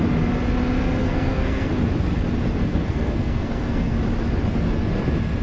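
Sport motorcycle's engine running at a steady cruise, under heavy wind rush on the microphone. Its note creeps up slightly, then eases a little lower about one and a half seconds in and holds there.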